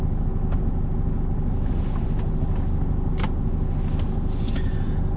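A Peugeot car's engine idling steadily in neutral at a standstill, heard from inside the cabin, with one sharp click about three seconds in.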